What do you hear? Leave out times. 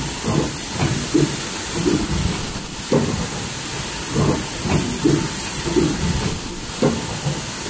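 Automatic N95 folding mask production line running.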